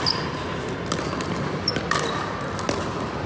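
Pickleball rally: sharp pops of paddles striking the hollow plastic ball, with ball bounces, about six irregularly spaced hits over four seconds, echoing in a large hall.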